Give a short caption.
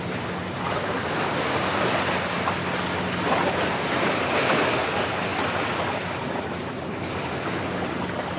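Gusts of wind buffeting the microphone over the wash of sea against a harbour breakwater, with a faint steady low hum underneath.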